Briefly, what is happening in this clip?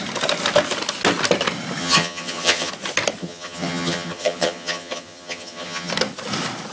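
Plastic parts of a large transforming robot-car toy being folded and pushed into place by hand: irregular clicks and snaps, with the softer rub and rustle of handling between them.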